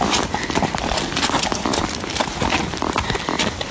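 Horse's hooves clopping at a walk on frozen, hard arena ground, heard as a string of faint, sharp clicks.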